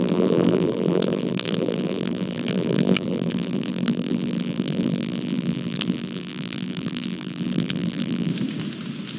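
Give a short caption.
Steady rain falling, with scattered ticks of single drops.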